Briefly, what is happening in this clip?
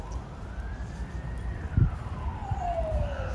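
An emergency vehicle's siren wailing.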